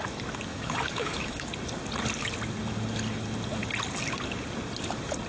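Kayak paddling: a double-bladed paddle dipping and pulling through river water, with scattered drips, small splashes and light ticks over a steady wash of moving water. A low steady hum comes in about halfway through and fades a second or so later.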